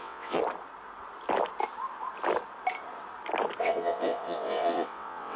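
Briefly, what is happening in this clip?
Close-miked gulping of a milk drink from a glass.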